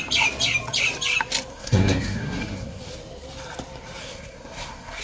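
A chicken clucking in a quick run of about six short calls, then a low thump about two seconds in.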